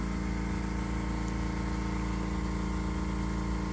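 Room tone: a steady low hum with a few faint steady tones and no distinct sounds.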